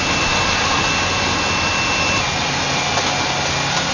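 Steady, loud machinery noise from grain-handling equipment, with a thin high whine that drops slightly in pitch a little past halfway.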